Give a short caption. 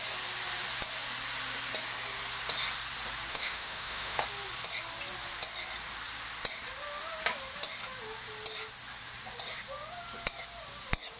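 Garlic sizzling in oil in a metal wok, with a spatula scraping and stirring against the pan in quick clicks.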